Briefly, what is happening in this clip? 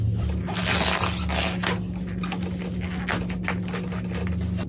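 Hand work on a bicycle during assembly: scattered small clicks, scraping and snipping sounds over a steady low hum.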